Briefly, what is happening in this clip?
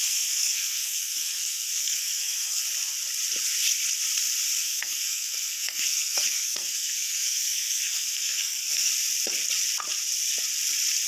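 Diced potatoes frying in oil and spice masala, sizzling steadily, while a wooden spoon stirs them with frequent short scrapes and knocks against the pot.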